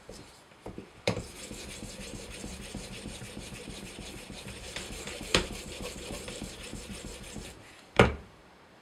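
A 2000-grit water stone on an Edge Pro sharpener arm stroked back and forth along a CTS-20CP steel knife edge: a steady gritty rubbing of stone on steel, starting after a few small clicks. A sharp tap about five and a half seconds in and a louder knock near the end, when the strokes stop.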